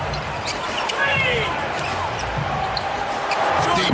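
Basketball dribbled on a hardwood court, with a few short sneaker squeaks about a second in and voices calling out on the court.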